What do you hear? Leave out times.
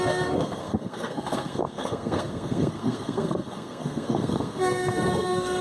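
Passenger train running at speed, heard from aboard: steady rattling wheel and carriage noise with frequent clicks of the wheels over rail joints.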